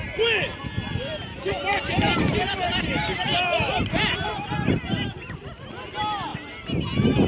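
Many voices calling and shouting over one another from spectators and young players on the sidelines. Near the end one voice shouts "Get it."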